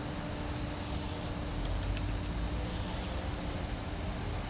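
Steady low outdoor rumble with a faint steady hum, a little louder from about two seconds in.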